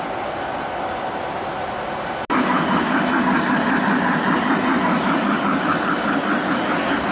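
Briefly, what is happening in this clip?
Model trains running on a layout: a steady rumble of wheels on track.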